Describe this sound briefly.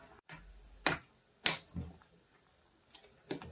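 Wooden spoon knocking against the side of a yellow aluminium pot while stirring soup.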